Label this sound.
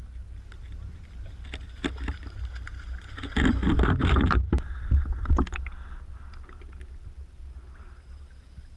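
water splashing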